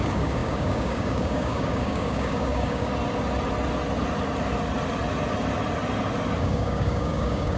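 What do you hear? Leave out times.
Case IH 8260 Axial-Flow combine running steadily, its engine drone carrying a steady whine.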